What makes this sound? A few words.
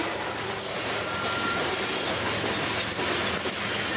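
freight train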